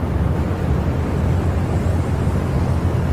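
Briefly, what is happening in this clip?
Sportsman 1000-watt portable generator running steadily, a constant low engine drone with no change in speed.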